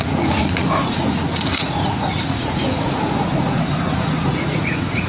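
Kitchen scissors snipping through a sole's fins and head: a few short sharp clicks as the blades close, one much louder about one and a half seconds in and another near the end.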